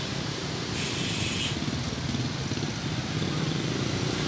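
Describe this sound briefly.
Street traffic: a minivan and motorcycles drive past, engines running with a steady rumble.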